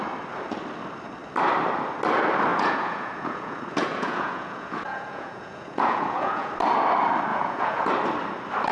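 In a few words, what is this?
tennis racket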